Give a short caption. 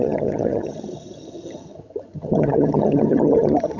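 Scuba diver breathing underwater through a regulator.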